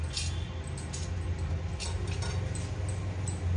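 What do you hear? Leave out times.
Steel spoon scraping and lightly clinking against a stainless steel plate in short repeated strokes as ghee is spread over it, over a steady low hum.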